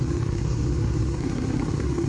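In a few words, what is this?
dirt bike engine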